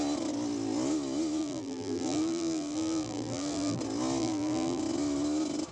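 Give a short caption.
Small motorcycle engine running as it is ridden over a rough dirt track.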